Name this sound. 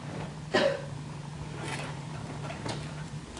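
room tone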